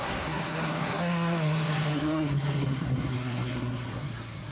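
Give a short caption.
A historic rally car's engine at full throttle on a gravel stage, the pitch climbing and dropping back as it changes up through the gears.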